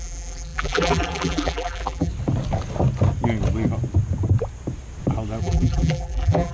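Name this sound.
voices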